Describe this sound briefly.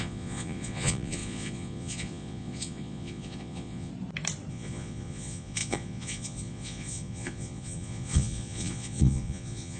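Bubble wrap twisted and popped in the hands.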